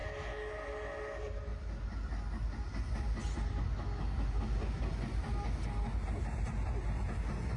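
Canadian Pacific 2816 'Empress', a 4-6-4 Hudson steam locomotive, sounding its chime whistle, a chord of several steady notes held until about one and a half seconds in. It is followed by the heavy low rumble of the locomotive approaching on the track.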